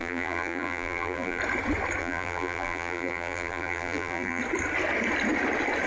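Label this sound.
river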